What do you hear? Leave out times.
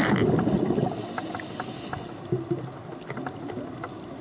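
A scuba diver's breathing through a regulator underwater.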